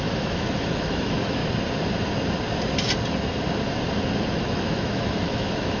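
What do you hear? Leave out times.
Steady flight-deck noise of a Boeing 737 on final approach: an even rush of jet engine, airflow and air-conditioning noise.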